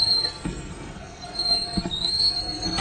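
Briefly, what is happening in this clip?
Freight train of open-top hopper cars rolling past: a steady rumble and clatter of steel wheels on rail.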